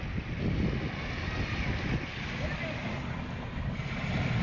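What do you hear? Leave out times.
Wind buffeting the microphone over small waves washing onto a pebble shore.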